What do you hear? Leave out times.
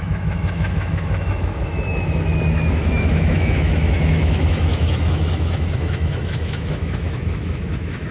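Diesel locomotive of an Indian Railways express chugging as it pulls away from a station.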